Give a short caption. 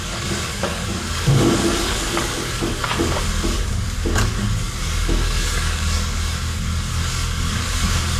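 Gas stove burner hissing steadily under an empty wok as it heats, with a low rumble and a few light knocks and clicks scattered through.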